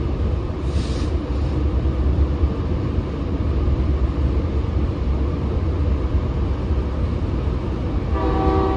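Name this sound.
train horn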